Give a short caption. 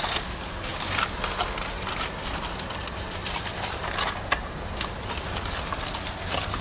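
Thin plastic shopping bag rustling and crinkling in irregular crackles as a hand rummages through it.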